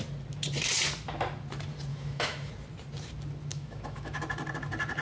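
A coin scratching the coating off a paper scratch-off lottery ticket: a strong scrape about half a second in, another partway through, then quick, rapid scraping strokes in the second half.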